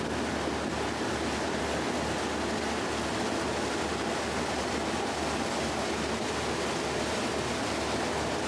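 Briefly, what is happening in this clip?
Rigid inflatable boat under way: a steady rush of wind on the microphone and water against the hull, with the boat's engine running underneath.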